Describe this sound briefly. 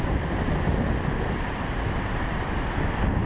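Loud, steady wind rushing over the microphone of a GoPro carried on a tandem paraglider in flight.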